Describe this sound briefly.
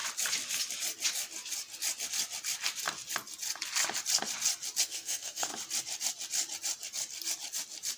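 Tomato being grated on a hand grater: faint, fast, steady strokes that repeat evenly.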